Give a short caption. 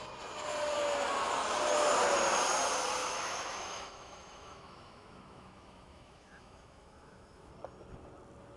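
Electric ducted-fan RC jets making a pass.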